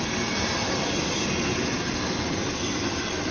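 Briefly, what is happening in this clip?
Norfolk Southern double-stack container train rolling slowly past, its wheels rumbling on the rails.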